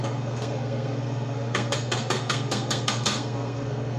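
Metal kitchen tongs clacking: a quick run of about nine sharp metallic clicks midway, over a steady low hum.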